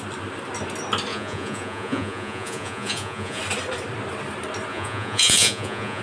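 A kadhai heating on a lit gas stove burner: a low steady hiss, with a brief metallic clink about five seconds in.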